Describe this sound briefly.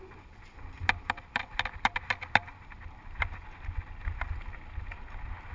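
Mountain bike riding on a dirt track: low wind rumble on the microphone and tyre noise.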